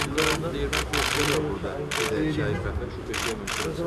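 Camera shutters clicking several times in short, irregular bursts, with men's voices talking underneath.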